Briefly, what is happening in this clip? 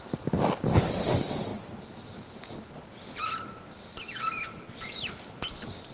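A 6-32 tap turned by hand in a T-handle tap wrench, cutting a thread into a brass tube.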